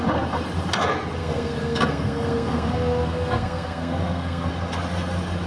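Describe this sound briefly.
Diesel engines of a Kobelco excavator and a dump truck loaded with fill soil running.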